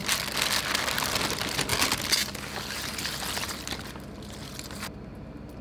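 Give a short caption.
Aluminium foil lining of a styrofoam fish box crinkling and crackling as it is pulled open, with crushed ice shifting as hands reach in among the fish.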